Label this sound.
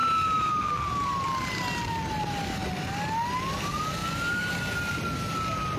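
siren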